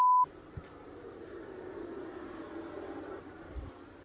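A steady, single-pitch 1 kHz test-tone beep of the kind played over colour bars. It lasts about half a second and cuts off abruptly, leaving only faint background noise.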